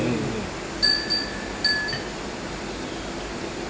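Light tableware clinks: three clear ringing strikes at the same pitch, about a second in and just before the two-second mark, each dying away within half a second.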